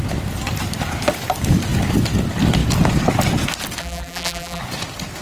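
Horses cantering over soft stubble ground after jumping a hedge bank, their hooves landing in a run of dull thuds.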